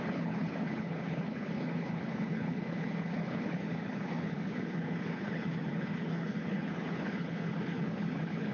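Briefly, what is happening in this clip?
Helicopter in flight, heard from on board: a steady drone of rotor and engine with a faint, thin high whine over it.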